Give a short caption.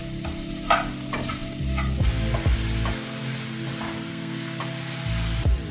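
Diced apples sizzling in a frying pan while a wooden spatula stirs them, knocking and scraping against the pan at irregular moments over a steady frying hiss.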